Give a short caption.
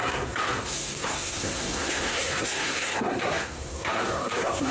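Metal spatula scraping and tapping on a flat griddle over sizzling dosas, many quick strikes over a steady frying hiss.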